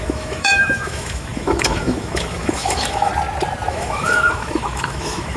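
Eating sounds: a sharp clink of a utensil or dish about half a second in, then scattered small clicks and wet, liquid sounds.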